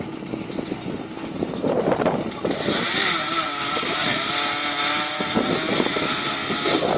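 An engine runs for several seconds with a slightly wavering pitch, starting about two and a half seconds in and stopping near the end.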